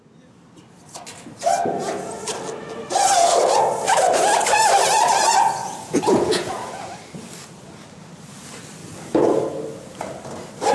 berlin - grimm slide
grimmplatz, slide, rutsche, playground, spielplatz